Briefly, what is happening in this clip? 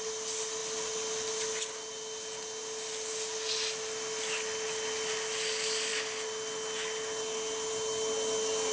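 Bee vacuum motor running with a steady whine as honeybees are sucked off a piece of comb through the hose, with short rushes of air at the nozzle.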